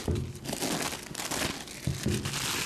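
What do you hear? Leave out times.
Plastic shrink wrap being slit with a blade and peeled off a trading card box, crinkling and tearing continuously.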